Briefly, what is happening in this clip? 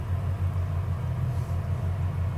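Dry pasta tipped from a bowl into a pot of water, a brief rattle and splash, over a steady low hum with a few clicks.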